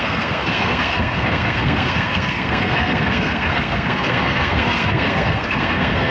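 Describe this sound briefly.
Train running at speed, heard from inside the coach: a steady rumble with continuous clatter of the wheels on the rails.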